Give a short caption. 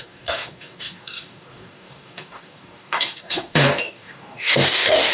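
A few light clicks and knocks.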